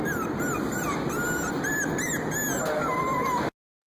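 Chihuahua puppy whimpering: a string of short, high whines, then a longer, lower whine near the end, before the sound cuts off suddenly.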